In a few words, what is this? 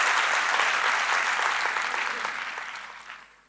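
applause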